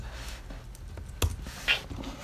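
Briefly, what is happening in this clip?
Typing on a computer keyboard: irregular, light key clicks.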